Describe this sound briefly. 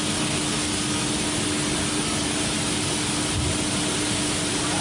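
Steady hiss and a low machine hum from a robotic press-brake bending cell, with a few short sharp clacks.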